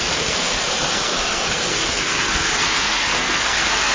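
Steady, even hiss of background noise with no pitched sound in it.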